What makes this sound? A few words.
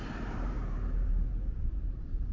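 vehicle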